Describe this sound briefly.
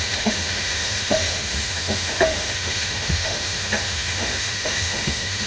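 Chopped vegetables sizzling in sesame oil in a frying pan as they are stirred with a silicone slotted spoon, which scrapes and knocks against the pan now and then over a steady hiss.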